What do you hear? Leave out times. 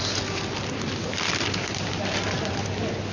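Groceries being handled and bagged at a supermarket checkout.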